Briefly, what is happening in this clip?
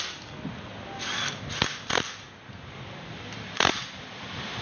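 Several sharp metallic clicks and short rattles from a cordless power driver and tools being worked on the bolts of a Honda Supremo's clutch-side engine cover, over a steady low hum.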